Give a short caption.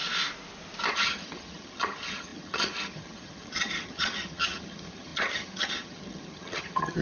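Chef's knife dicing a tomato on a wooden cutting board: irregular knocks of the blade on the board.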